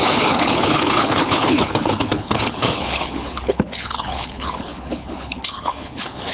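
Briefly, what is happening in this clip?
Gloved hand scraping and scooping thick, fluffy frost from the inside walls of a chest freezer.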